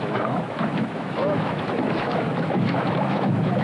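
Wind buffeting the microphone over water around a small boat, with the water lapping at the hull.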